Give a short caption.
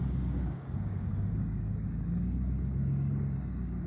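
Ford F-250's Powerstroke diesel V8 revving hard in repeated surges as the truck churns through a deep mud hole.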